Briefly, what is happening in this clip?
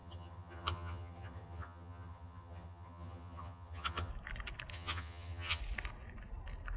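A dog chewing dried duck bones, with sharp crunches and cracks.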